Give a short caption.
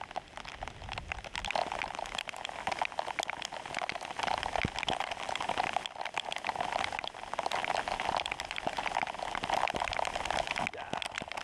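Heavy downpour.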